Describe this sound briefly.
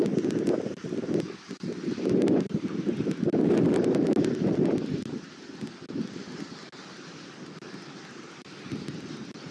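Wind gusting on the outdoor nest-cam microphone, with rustling and light knocks from the stick nest as the adult bald eagles move about.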